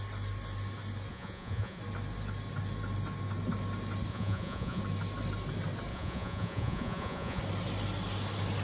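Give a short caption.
Ride-on miniature railway train running along the track: a steady mechanical hum and rumble of the train under way.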